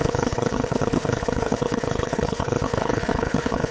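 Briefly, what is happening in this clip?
A steady buzzing hum with a fast, even pulse and no clear events in it.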